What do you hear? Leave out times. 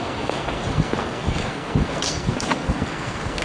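Wind buffeting the microphone, with footsteps on concrete and a few scattered clicks.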